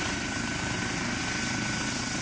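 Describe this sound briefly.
Eurocopter EC135 rescue helicopter running on the ground, its turbines and main rotor turning steadily.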